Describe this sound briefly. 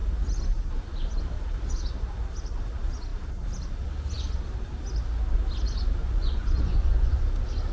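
Small birds chirping, a quick string of short high chirps throughout, over a steady low rumble.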